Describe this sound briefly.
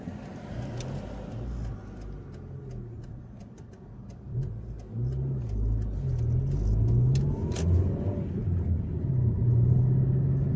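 Car engine and road rumble heard from inside the moving car's cabin.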